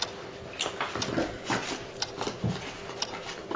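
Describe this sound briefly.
Playing cards being handled and laid down on a wooden table, with scattered light taps and clicks, over a steady faint hum.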